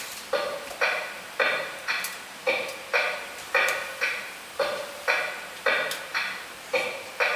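Steady rhythmic percussion: about two sharp, ringing pitched strikes a second, alternating between a lower and a higher-sounding stroke, each dying away before the next.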